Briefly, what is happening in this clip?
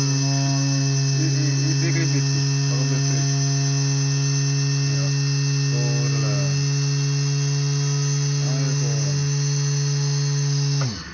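Small electric motor spinning the wire to wrap the outer wire around the cores of a four-core alien clapton coil wire. It runs at a steady speed with a strong hum.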